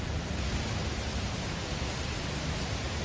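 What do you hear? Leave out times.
Heavy tropical rain pouring steadily onto trees and flooded ground, an even hiss.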